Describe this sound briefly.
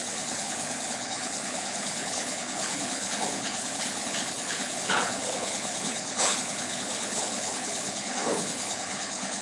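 Hose-fed paint spray gun.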